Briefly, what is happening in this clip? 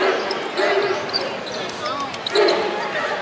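A basketball dribbling on a hardwood court with repeated dull bounces, over the murmur of a crowd in a gym.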